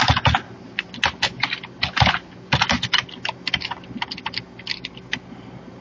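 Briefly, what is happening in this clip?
Typing on a computer keyboard.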